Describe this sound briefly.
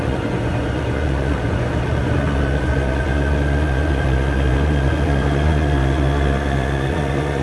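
Kawasaki Z900's inline-four engine running while riding.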